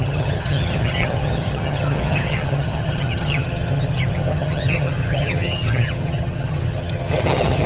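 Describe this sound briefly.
Bush ambience at a waterhole.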